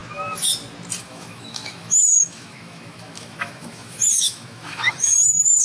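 Baby long-tailed macaque giving short, shrill distress squeals while pinned down by an adult. The squeals come in a run of five or six and grow longer and closer together toward the end.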